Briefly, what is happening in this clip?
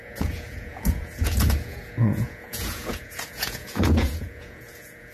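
Magic: The Gathering trading cards being handled and flipped through one by one: irregular soft clicks and taps.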